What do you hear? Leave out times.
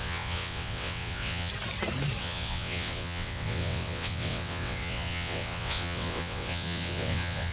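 Forest ambience: a steady high-pitched drone.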